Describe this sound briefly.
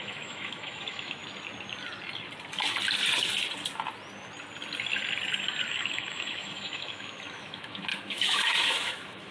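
Water poured from a plastic jug into a plastic measuring cup, cup after cup, each cupful tipped into a rice cooker pot of rice and spices.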